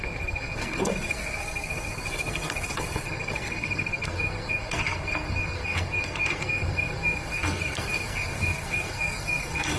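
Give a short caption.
Scattered light metal clicks and knocks as a switched-off handheld tile cutter is fitted and adjusted on a homemade steel mounting bracket. A steady high-pitched pulsing trill runs throughout.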